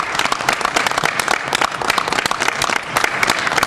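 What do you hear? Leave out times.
A crowd applauding.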